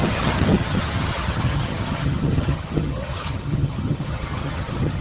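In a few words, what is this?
ocean waves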